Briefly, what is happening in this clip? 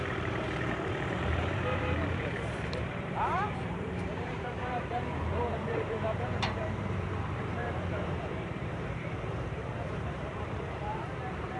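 Livestock-market background of voices and vehicle engines running.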